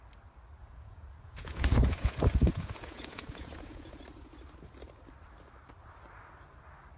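A bird flushing: a sudden burst of loud wing flapping about one and a half seconds in, lasting about a second, then a string of short high notes that fade as it flies off.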